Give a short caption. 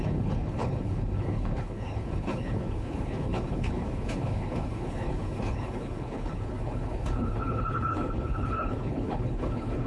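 Ride noise inside a narrow-gauge railway carriage on the move: a steady rumble and rattle of the wooden body, with clicks of the wheels over rail joints.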